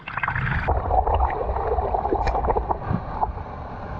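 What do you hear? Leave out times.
Sea water sloshing and gurgling against a camera held at the waterline in the surf.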